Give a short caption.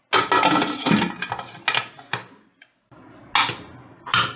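Pressure cooker whistle.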